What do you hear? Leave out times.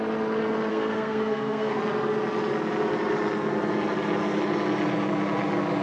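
New Holland CX820 combine harvester running as it cuts wheat: a steady machine whine made of several tones.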